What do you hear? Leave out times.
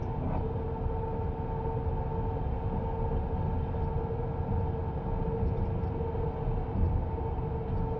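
Viseon LDD 14 double-decker coach heard from inside while under way: a steady engine drone with road and tyre rumble, holding an even speed with no gear changes.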